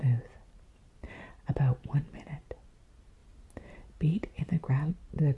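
A woman's soft, partly whispered voice speaking in short phrases with pauses between them.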